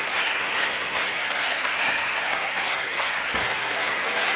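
Audience applauding steadily, cutting off suddenly near the end.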